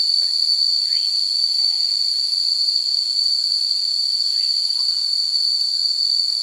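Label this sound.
insects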